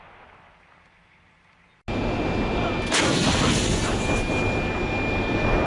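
An M109A6 Paladin 155 mm self-propelled howitzer firing a single round: one sharp blast about two and a half seconds in. The blast sits over a loud steady rumble with a thin high tone, which starts abruptly about a second before the shot.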